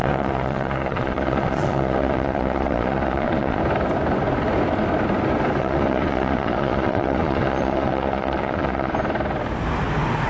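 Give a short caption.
Steady, loud vehicle engine and road noise.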